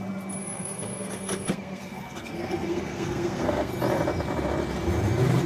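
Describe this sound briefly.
Inside a tram: a steady low electrical hum over the tram's running rumble.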